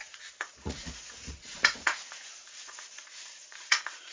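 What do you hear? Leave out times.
Saw chain, guide bar and side cover of a Husqvarna 365 chainsaw being handled and fitted: scattered metal clinks and clicks.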